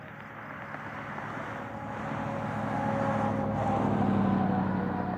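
A road vehicle passing close by, its tyre and engine noise swelling to a peak about three and a half seconds in, then fading away.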